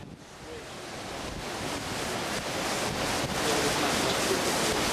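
Hurricane wind and rain rushing over the camera microphone, swelling over the first couple of seconds and then holding steady and loud.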